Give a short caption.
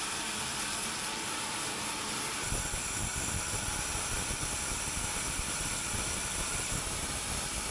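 Horse-powered sawmill machinery running: the water-cooled saw and belt-driven shafting make a steady whirring hiss.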